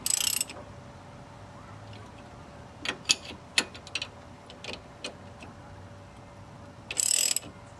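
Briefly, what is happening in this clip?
Metal tools clicking and clinking in short, irregular bursts as a wrench works the bolts of a homemade hub puller fitted to an MGB's rear axle hub, drawing the hub off the half-shaft.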